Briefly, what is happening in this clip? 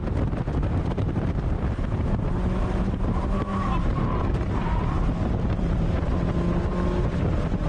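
Mazda MX-5's four-cylinder engine running hard on track, heard from the open cockpit over heavy wind and road noise.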